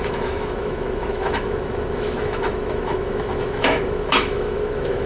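Two sharp clicks about half a second apart, the second louder, as a CPU heatsink with its 80 mm fan is handled and lined up on its retention bracket inside a desktop case, with a few faint ticks before them. A steady low hum runs underneath.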